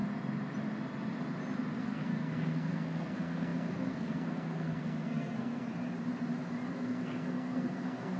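Scania N113CRB city bus's 11-litre six-cylinder diesel engine running while the bus drives, heard inside the cabin from the rear seats. Its note drops about two seconds in and rises again after about five seconds.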